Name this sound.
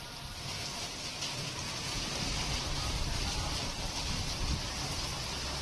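rain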